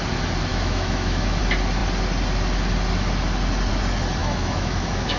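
The 2004 Chevrolet C7500 dump truck's 8.1-litre V8 gas engine idling steadily with an even, low rumble.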